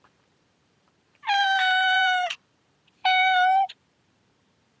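A cat meowing twice: first a long, steady meow lasting about a second, then a shorter one.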